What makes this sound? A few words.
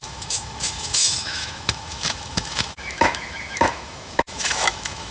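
hand tool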